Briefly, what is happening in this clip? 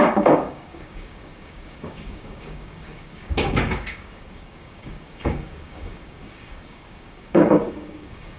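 Sharp knocks from hard objects being handled.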